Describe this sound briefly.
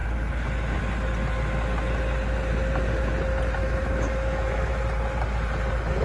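Heavy diesel earthmoving machinery. It runs more quietly.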